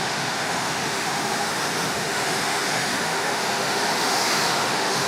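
A steady, even hiss of background noise with a faint low hum underneath.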